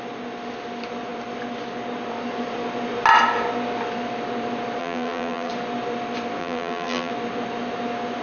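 A single sharp metal clank with a short ring, about a third of the way in, as a metal platter knocks against a wooden cutting board while a whole raw chicken is handled. A steady background hum runs underneath, with a few faint light taps later on.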